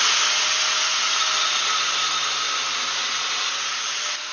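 Angle grinder with a cut-off wheel running at full speed, a steady hiss with a faint whine; the wheel spins free, not yet cutting into the steel tube.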